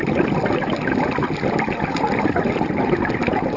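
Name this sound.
water bubbles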